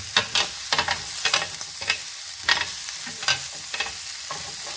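Capsicum and onion strips sizzling in a hot ridged grill pan, with metal tongs tossing them and clicking against the pan about a dozen times at irregular intervals.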